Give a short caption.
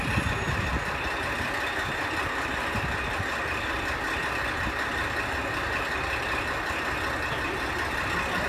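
Diesel railcar idling at the platform.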